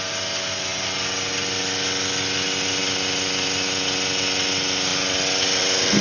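Milking machine's 500 LPM vacuum pump, belt-driven by a 1.5 HP motor, running steadily with an even hum and hiss that grows gradually louder. A brief low sound breaks in about five and a half seconds in.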